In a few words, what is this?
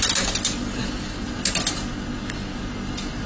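tape measure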